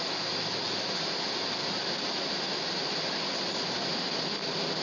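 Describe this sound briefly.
Steady cabin noise inside a jet airliner taxiing: the jet engines running at low thrust under an even rush of air.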